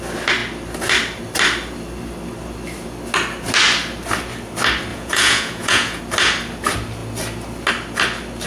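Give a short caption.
Chef's knife finely chopping scooped-out eggplant flesh.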